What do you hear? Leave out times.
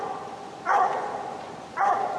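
Bluetick hound barking treed.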